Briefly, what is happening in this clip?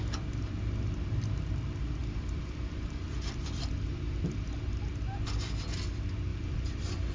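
A steady low motor hum runs throughout, with scattered light clicks and taps of a fillet knife on a stainless-steel cleaning table as the bloodline is cut out of a black drum fillet.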